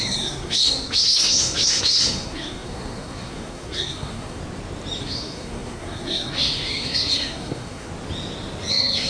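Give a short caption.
Small birds chirping and twittering.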